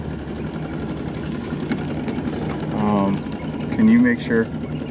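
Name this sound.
outboard motor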